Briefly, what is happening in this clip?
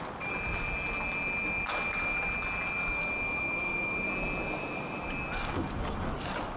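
Tram running with a steady rumbling noise.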